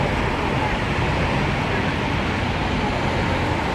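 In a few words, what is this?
rain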